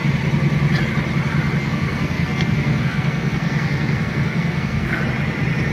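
Street traffic dominated by a steady low engine hum, as from idling motor vehicles.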